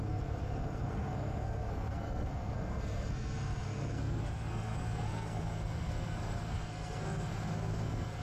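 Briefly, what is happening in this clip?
Motorboat engine running steadily at speed, with water rushing along the hull and wind on the microphone.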